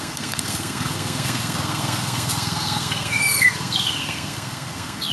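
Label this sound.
monkey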